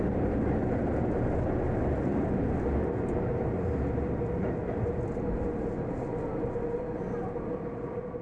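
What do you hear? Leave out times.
Tokyo Metro Fukutoshin Line subway train running through a tunnel, heard from inside the car: a steady, loud rumble of the train on the rails.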